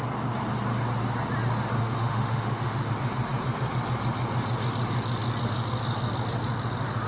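Classic muscle car's engine and exhaust running at low speed as it rolls slowly past, a loud low note with an even pulsing beat.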